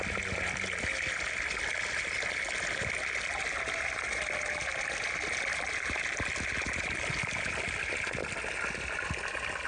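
Water from a garden hose pouring steadily into a muddy, flooded flower bed. A single sharp knock about eight seconds in.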